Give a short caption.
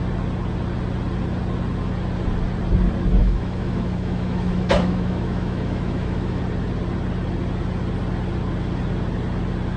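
Semi truck's diesel engine running steadily.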